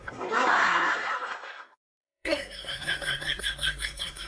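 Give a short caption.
Laughter in short, quick snickers, broken by a brief silent gap.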